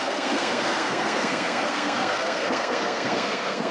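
Several Camargue horses wading through a shallow river, their legs churning the water in a continuous, loud splashing.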